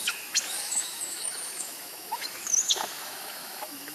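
A series of short, high-pitched animal squeaks and chirps over about three seconds, with one drawn-out whistle-like squeak about a second in. A short, low, steady call comes near the end.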